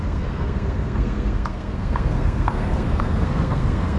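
City street ambience: a steady rumble of traffic, with a few light taps in the middle.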